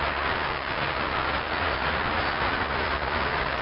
Bucharest, Calea Victorie, Traffic, Sirens
boulevard, traffic, sirens
Bucharest, Romania, 16 November, 22:35